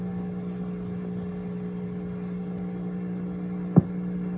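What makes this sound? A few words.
electrical hum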